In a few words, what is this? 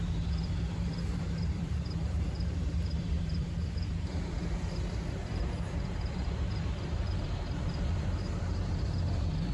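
vehicle engine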